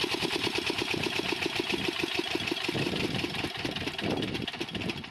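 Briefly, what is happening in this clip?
Small single-cylinder diesel engine driving a water pump, running with a steady rapid chugging.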